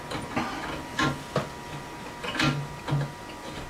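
A few sharp clicks and taps, the clearest about a second in and again past two and a half seconds, as a flexible toilet supply line's coupling nut is handled and threaded by hand onto the plastic fill valve shank under the tank.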